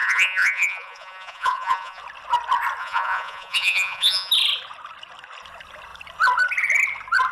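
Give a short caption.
White-rumped shama (murai batu) singing: a series of loud whistled phrases with rising and falling glides, separated by short pauses.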